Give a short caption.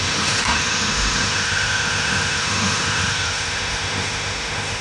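K'nex ball machine running: plastic balls rolling along the plastic track in two long swells of rolling noise.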